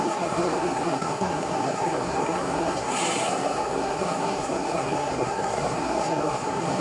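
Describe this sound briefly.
1940 Lanz Bulldog single-cylinder hot-bulb engine running steadily.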